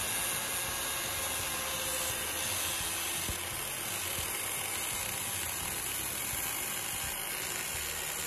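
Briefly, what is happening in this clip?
Angle grinder with a very thin cut-off disc lightly scoring a guide groove around a rusty steel driveshaft tube, giving a steady high whine and grinding hiss.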